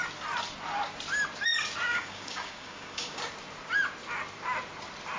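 A month-old puppy squeaking and whimpering in short, high cries that rise and fall, over and over, loudest about one and a half seconds in.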